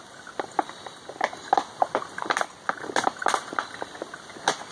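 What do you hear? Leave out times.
Water squeezed through a Sawyer Squeeze filter trickling and gurgling into a plastic bottle, with irregular sharp ticks and splashes that come in two busy spells.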